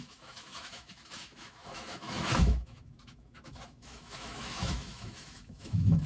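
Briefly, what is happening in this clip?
Packaging being torn open and rustled by hand as a bobblehead is unboxed.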